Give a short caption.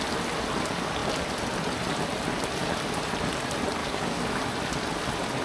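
Rain falling steadily onto floodwater: an even, dense hiss with scattered ticks of drops.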